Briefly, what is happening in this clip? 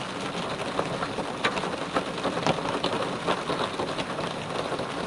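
Rain falling on a car roof: a steady, dense patter of drops hitting the metal.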